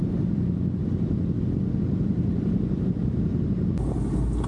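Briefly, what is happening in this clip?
Sport motorcycle engines running with a steady low rumble in traffic.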